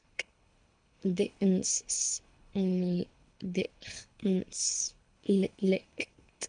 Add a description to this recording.
El cuestionamiento y el secuestro del lenguaje son los temas que se abordan a través de la instalación de esta Deads Drops de sonido. Entre la ciudad de Rennes y Barcelona los archivos sonoros contenidos en estas Dead Drops constituyen un medio de comunicación mediante el uso de un lenguaje abstracto, incluso de un nuevo lenguaje, como Isidore Isou en su obra «tratado de valiente y de eternidad» O Guy Debord explorando el secuestro cerca de los letristas. En la dead drop se encuentra la elocución de las consonantes de la descripción del proyecto. Esto lleva a una discusión entre las dos ciudades mediante un diálogo de puesta en abismo a la sonoridad absurda que apela a la noción de repetición y de absurdo.